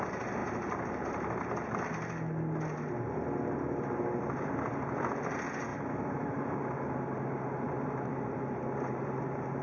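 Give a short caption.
Interior of an Orion VII hybrid-electric transit bus on the move.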